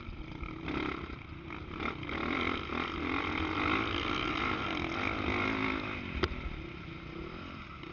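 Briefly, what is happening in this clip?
Motocross dirt bike engine heard from the rider's helmet camera, revving up and dropping off again and again as it accelerates, shifts and backs off around the track.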